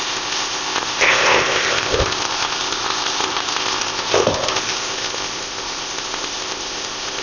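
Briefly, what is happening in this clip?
Fried rice sizzling steadily on a hot electric hot plate, with a wooden spatula now and then scraping across the plate as it scoops rice into a bowl.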